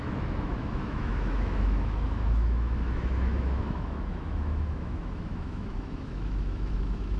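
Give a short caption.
City street ambience: road traffic passing.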